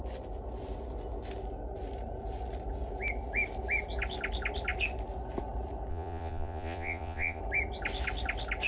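Small birds chirping in several quick runs of short notes, over a steady low background noise.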